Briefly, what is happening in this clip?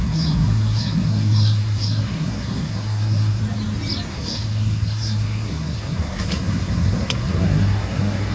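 Outdoor ambience.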